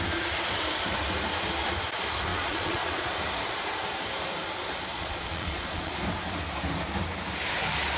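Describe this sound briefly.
Lionel O gauge toy trains running on three-rail tinplate track, a steady, even running noise.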